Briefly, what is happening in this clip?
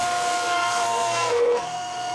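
Overhead hay crane's drive motors running with a steady high whine as the grab works over the hay, the pitch stepping slightly now and then.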